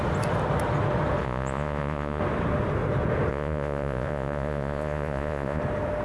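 Jet aircraft engines running: a steady rumble with a faint steady whine.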